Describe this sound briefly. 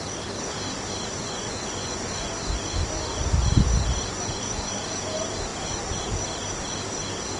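Night insects, crickets among them, chirping in a steady, evenly pulsed rhythm over a continuous high trill.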